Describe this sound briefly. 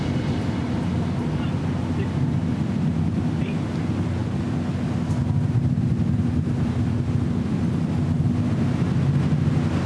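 Steady rushing noise with a low hum from an open live audio feed of the rocket flight.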